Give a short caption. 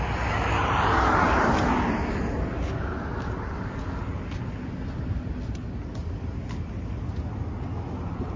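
Traffic passing on a road bridge, three vehicles swelling up and fading away one after another, over a steady rumble of wind on the microphone.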